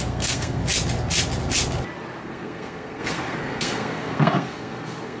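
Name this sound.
clicks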